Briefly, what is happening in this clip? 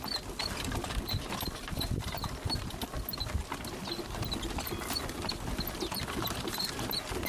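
A horse's hooves clopping on a dirt track as it pulls a cart, with many small irregular clicks and knocks from the moving cart.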